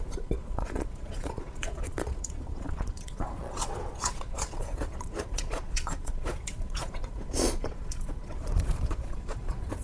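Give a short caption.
A person chewing mouthfuls of rice and meat eaten by hand, with many small, irregular wet clicks and smacks of the mouth.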